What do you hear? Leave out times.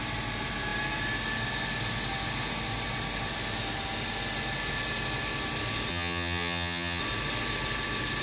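Machine-shop machinery running steadily, a hiss with several high whining tones.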